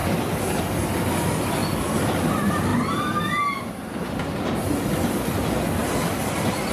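Waltzer fairground ride running: a steady rumbling clatter of the cars and platform rolling round the track, with a few brief high squeals about two and a half seconds in.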